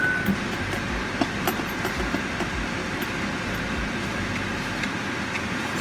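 Steady cabin noise of a car, with scattered light clicks; a car's warning chime gives one short beep right at the start.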